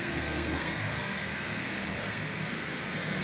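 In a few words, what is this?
hair clippers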